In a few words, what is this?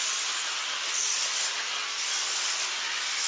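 footsteps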